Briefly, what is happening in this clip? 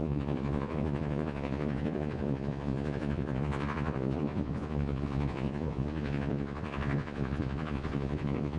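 LMS Princess Coronation Class Pacific 6233 Duchess of Sutherland working hard up a steep bank, heard from an open carriage window: a rapid run of exhaust beats over the train's wheel and rail noise and wind, loud and steady throughout.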